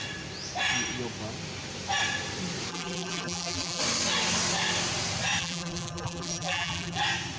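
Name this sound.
monkey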